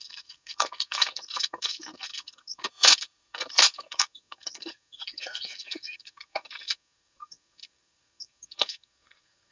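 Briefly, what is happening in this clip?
Wooden pieces being handled on a workbench: light rustling and taps.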